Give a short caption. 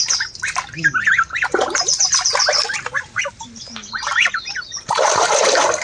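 Domestic ducks quacking and splashing as they bathe in a small pool, with four louder splashy bursts spread through.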